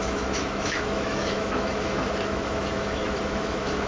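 A few light, irregular clicks of chopsticks against a tableware rice bowl as food is scooped up, over a steady electrical hum.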